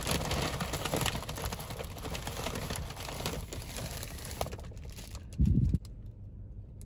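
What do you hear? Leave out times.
Brown paper bakery bag crinkling and rustling as a hand reaches in for a donut.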